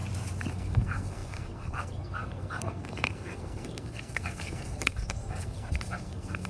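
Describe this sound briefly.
Yellow Labrador puppy tussling with a ring toy in the grass: scuffling and rustling with small puppy noises throughout.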